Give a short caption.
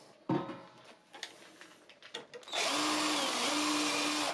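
Angle grinder running against the steel of an oven pan.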